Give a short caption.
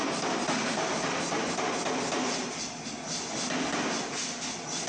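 100 lb Reiter air power hammer striking a red-hot 1045 steel bar held in tongs, a rapid steady run of heavy blows with a few short pauses.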